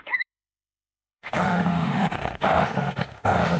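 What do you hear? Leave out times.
African wild dog whining.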